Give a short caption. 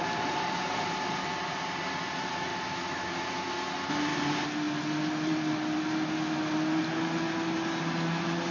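Krone BiG X 530 forage harvester chopping maize, its engine and chopping drum running steadily under load, together with the tractor and trailer running alongside.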